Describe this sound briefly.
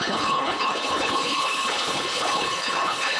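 Norfolk & Western 4-8-0 steam locomotive No. 475 moving slowly in reverse, with a steady hiss of steam and irregular clanks and clicks from its running gear and wheels on the rails.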